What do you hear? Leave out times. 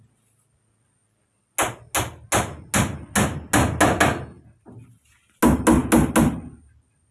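Hammer striking a green bamboo pole on a wooden frame.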